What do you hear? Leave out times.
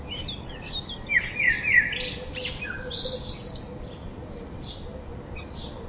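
Small songbirds chirping over and over in the background.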